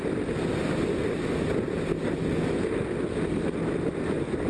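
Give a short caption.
Steady, loud rush of a twin-engine RC airplane in flight, heard from a camera mounted on the plane: the motors and propellers running together with airflow over the airframe.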